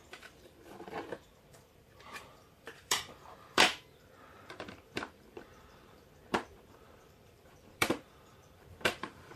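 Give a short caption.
Handling noise around a large plastic jar: scattered light clicks, taps and rustles as a thin metal tool and hands work at its mouth.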